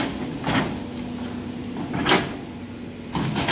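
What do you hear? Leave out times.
CAT 320D L hydraulic excavator's diesel engine running steadily while its bucket works through a tangle of branches and tree trunks. Over the hum come many sharp cracks and knocks, some in quick clusters, of wood snapping and the bucket striking debris.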